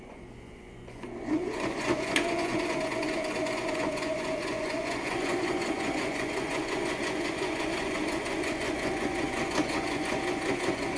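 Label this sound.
sewing machine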